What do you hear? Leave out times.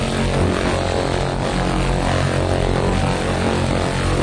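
Pulse laser rust-removal machine running while its beam cleans rust off a steel bar: a steady droning hum with a hiss.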